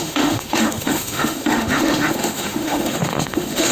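A hand squishing and mixing pork pieces with ground spices and vinegar in a clay pot, making irregular wet squelching and splashing.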